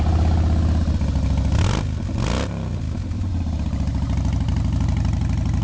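2014 Harley-Davidson Breakout's Twin Cam 103 V-twin running through aftermarket exhaust pipes, loudest right at the start just after start-up. It is revved twice, about one and a half and two and a half seconds in, then settles to a steady idle.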